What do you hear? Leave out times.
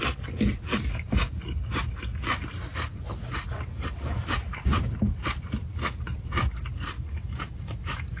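A person chewing and biting food.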